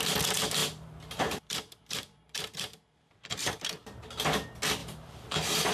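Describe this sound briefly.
Typewriter keys striking in uneven bursts: a quick flurry of strokes.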